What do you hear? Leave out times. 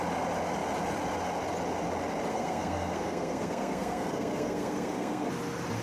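A JR limited express Thunderbird electric train, nine cars long, pulling into the platform and running past at slowing speed. Its wheels and running gear make a steady, loud rolling noise on the rails.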